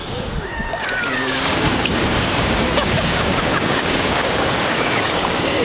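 Sea surf washing and splashing around people standing in the shallows, a steady rushing that grows fuller about one and a half seconds in, with a short stretch of voice near the start.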